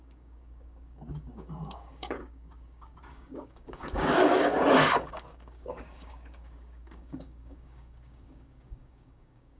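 Handling noises of card boxes and packaging on a table: scattered light clicks and knocks, and one loud scraping rasp lasting about a second midway, over a steady low hum.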